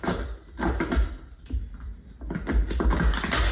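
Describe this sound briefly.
Irregular clicks and knocks of plastic kitchenware: a measuring cup scooping flour from a plastic canister and emptying it into a food processor bowl.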